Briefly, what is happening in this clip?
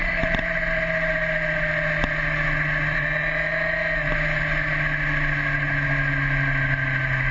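1998 Honda CBR900RR Fireblade's inline-four engine heard from onboard while riding, its revs rising and falling gently as the bike is ridden through corners.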